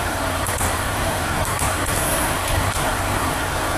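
A handful of short, sharp clicks from a computer mouse and keyboard, spaced irregularly and mostly in the first three seconds, over a faint steady low hum.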